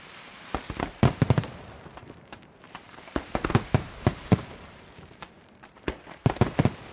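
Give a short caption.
Fireworks display.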